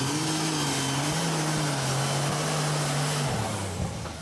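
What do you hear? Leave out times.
Super Stock pulling tractor's turbocharged engine running flat out under load, with a warbling tone over its steady note.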